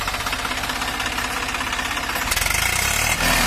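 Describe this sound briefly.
Swaraj 744 FE tractor's three-cylinder diesel engine running hard under load, the revs rising and falling over and over as the tractor works its way out of deep mud.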